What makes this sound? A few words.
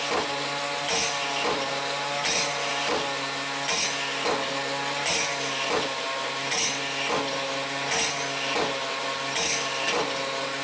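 automaton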